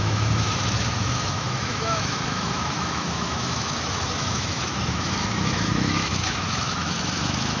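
Steady road-traffic noise on a wet street, with a vehicle engine idling close by and faint voices in the background.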